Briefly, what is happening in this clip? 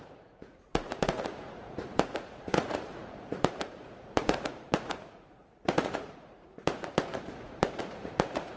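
Aerial fireworks display.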